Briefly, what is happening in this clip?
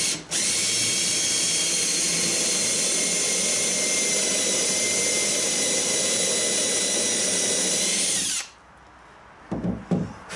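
Cordless drill boring a screw hole down into the top of a wooden thwart knee: a few short trigger pulses.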